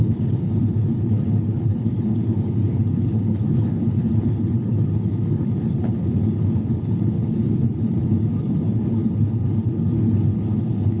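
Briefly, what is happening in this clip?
Steady cabin rumble inside a Boeing 777-300ER airliner in flight: the GE90 engines and rushing airflow heard from a window seat over the wing, even and unbroken, with a faint steady whine above the low roar.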